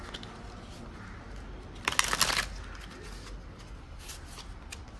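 A deck of tarot cards being shuffled by hand: a short, rapid riffle of card clicks about two seconds in, with faint rustling of the cards before and after.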